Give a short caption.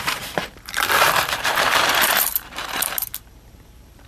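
Whole dark-roast coffee beans poured from a crinkly bag into a glass bowl, the beans rattling onto the glass and each other while the bag crinkles. There are two pours.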